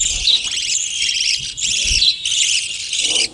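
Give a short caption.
A colony of budgerigars chattering: many quick, high-pitched chirps and warbles overlapping without a break.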